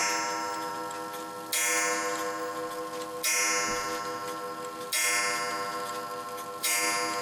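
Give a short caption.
German free-swinger wall clock movement striking twelve on its coiled wire gong.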